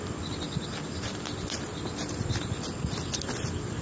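Soft footsteps on grass with a few faint sharp clicks scattered through, over a quiet steady outdoor background.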